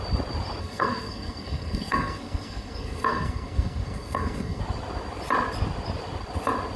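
Broad kitchen knife slicing garlic cloves on a wooden cutting board: seven evenly spaced sharp knocks of the blade on the board, a little more than one a second, over a steady thin high tone.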